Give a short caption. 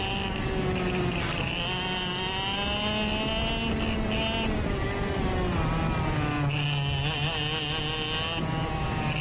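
Onboard sound of a 125cc two-stroke TaG racing kart engine at race pace, its pitch climbing as it accelerates down the straights and falling away as it slows into the corners, over and over.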